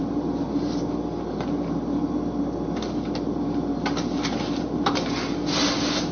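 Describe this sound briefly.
Soft kitchen handling sounds from a knife slicing pats off a stick of butter and its wrapper crinkling, over a steady hum.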